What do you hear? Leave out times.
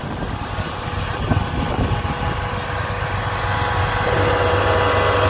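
Kubota DC-70 combine harvester's diesel engine running steadily with a steady whine over its hum.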